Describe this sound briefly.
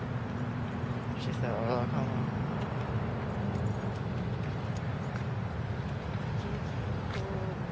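Outdoor traffic hum and wind with handling noise from a phone carried against a jacket while walking.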